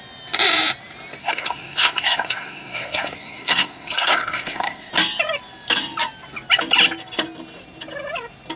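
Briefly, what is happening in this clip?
Scattered sharp clicks, knocks and clinks of hands and tools on a square steel-tube frame.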